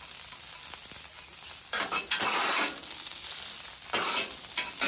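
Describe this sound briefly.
Frozen french fries sizzling in hot oil on a flat-top griddle.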